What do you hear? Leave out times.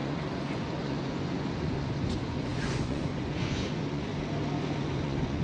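Street ambience with a steady low hum of traffic.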